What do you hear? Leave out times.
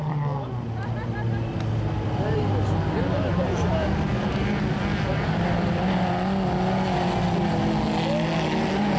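Several small race cars' engines revving hard around a dirt track, their pitch climbing under acceleration and dropping as the drivers lift for the bends.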